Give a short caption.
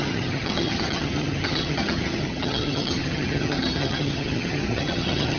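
Freight train cars rolling steadily past: a loud, continuous rumble with the clickety-clack of steel wheels over rail joints. The cars are tank cars, open-top gondolas and autoracks of a mixed manifest train.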